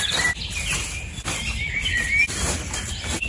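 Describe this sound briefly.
Small birds chirping now and then, over a steady run of short, faint clicks and taps.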